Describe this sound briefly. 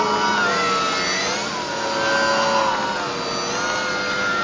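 Grayson Hobby GH2217-09 brushless motor spinning a 10x5 propeller on an RC foam-board plane in flight: a buzzing whine whose pitch rises and falls with the throttle.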